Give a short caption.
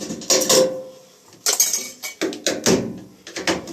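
Hard plastic clicking, knocking and scraping as the control panel and detergent-drawer housing of an LG front-loading washing machine are unclipped and pulled free.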